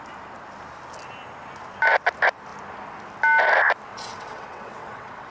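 Loud, abrupt bursts from a two-way radio or scanner: three quick crackles about two seconds in, then a half-second burst carrying a steady two-note tone. Faint steady outdoor background hiss underneath.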